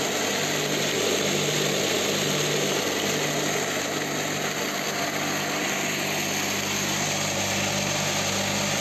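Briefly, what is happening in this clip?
Electric grain crusher running steadily as it grinds whole grain: a continuous motor hum under a dense, even hiss of grain being milled.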